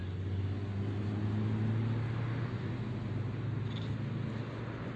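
A motor vehicle engine running close by: a steady low hum that is loudest about two seconds in and eases off slightly after.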